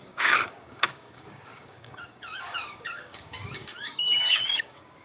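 Birds calling: a quick run of chirps, then two shrill squealing calls, each held at one pitch. Early on there is a brief rustle and one sharp click.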